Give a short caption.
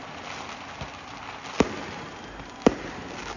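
Fireworks going off.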